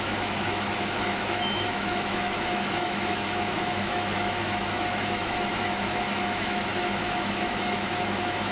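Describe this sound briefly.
Steady whir and hum of an electric motor in kitchen machinery running at a constant speed, with no stops or changes.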